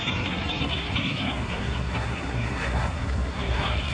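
Outdoor ambience of birds chirping over a steady low hum, the chirping busiest in the first second or so.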